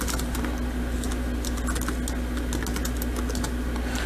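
Computer keyboard being typed on: an irregular run of faint key clicks as a short terminal command is entered, over a steady low hum.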